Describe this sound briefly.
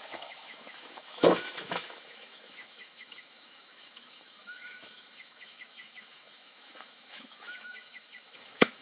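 Steady high drone of forest insects.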